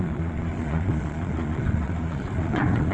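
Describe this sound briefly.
Volvo EW145B wheeled excavator's diesel engine running steadily while the boom lowers the bucket, with a few short sharp knocks.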